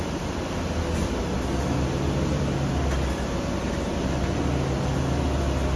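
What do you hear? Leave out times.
2008 New Flyer D40LF diesel transit bus heard from inside, its engine and drivetrain running steadily as it travels.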